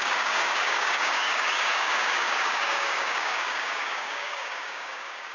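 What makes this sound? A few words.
applause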